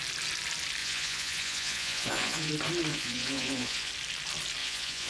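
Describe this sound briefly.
A butter, white wine and lemon sauce sizzling and bubbling steadily in a skillet as it reduces. A few sharp knocks cut through it.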